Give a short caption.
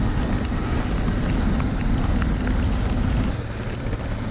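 Motorcycle engine running steadily at road speed, with wind rushing over the microphone.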